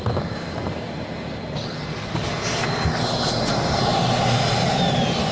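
Dust-extraction vacuum motor running steadily with a thin whine, growing louder from about one and a half seconds in and easing off near the end.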